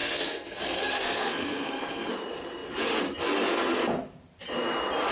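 Cordless drill-driver running, driving a screw into a wooden table leg: a steady motor whine for about four seconds, a brief stop, then further short runs.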